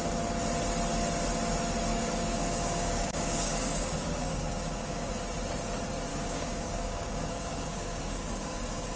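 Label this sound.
crane engine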